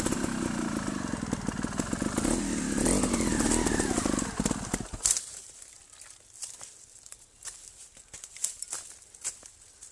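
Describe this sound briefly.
Trials motorcycle engine revving up and down as the throttle is blipped.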